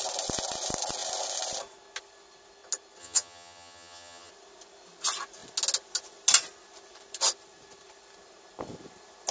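MIG welding arc crackling steadily for about two seconds, then cutting off. After that, scattered sharp metallic clicks and knocks as the steel workpiece and a magnetic welding square are handled on the steel table, with a dull thump, before the arc strikes again and crackles steadily just before the end.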